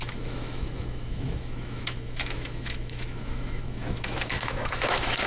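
Plastic miniature sprues handled, giving scattered light clicks and rattles as they are turned over and set down, with a flurry of clicks near the end.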